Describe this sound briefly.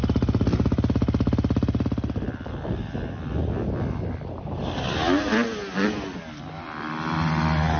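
Motocross dirt bike engine running hard, its pitch repeatedly climbing and dropping with throttle and gear changes.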